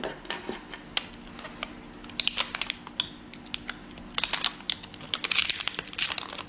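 Plastic blister pack of coin-cell batteries being picked and pried open by fingers: irregular crinkling and sharp plastic clicks and crackles that grow busier near the end.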